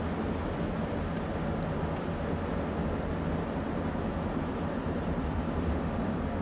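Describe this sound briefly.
Steady road and engine noise inside a moving car's cabin, easing off as the car slows.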